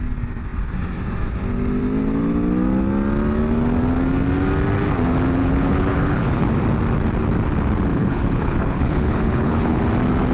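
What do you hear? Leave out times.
Aprilia Tuono V4 Factory's V4 engine, on its stock exhaust, under way on the road.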